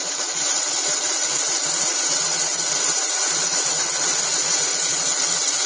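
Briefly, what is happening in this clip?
Electric drill running steadily, widening a connector-sized hole through the side of a plastic gauge cluster pod with its final, largest bit.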